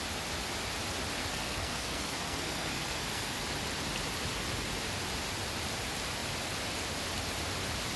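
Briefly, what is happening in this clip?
Heavy rain pouring down onto wet paving in a steady, even hiss.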